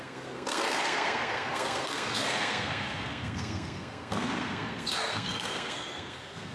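A squash rally: the ball is struck by rackets and smacks off the court walls with sharp, echoing knocks, about six irregularly spaced over the rally. Short high squeaks of players' shoes on the court floor come in the second half.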